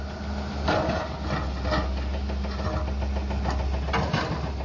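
Hyundai 210 crawler excavator's diesel engine running steadily, with a few sharp knocks and clatters of stone as the bucket works among the rocks.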